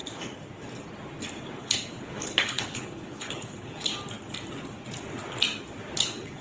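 Wet eating sounds of a man chewing gravy-soaked parotta and chicken fry eaten by hand: irregular sharp lip smacks and squishy chews, with louder smacks about one and a half seconds in and several more near the end.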